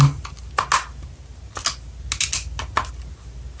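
Light, scattered clicks of a hex driver working screws into the plastic chassis brace of a 1/16-scale RC truck, about half a dozen irregular ticks with quiet between them.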